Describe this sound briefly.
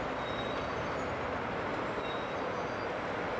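Steady airport ground noise.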